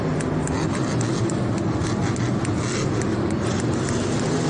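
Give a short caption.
Monster truck engines running loud and steady, the supercharged V8s of Grave Digger driving across the dirt floor and other trucks sitting at idle.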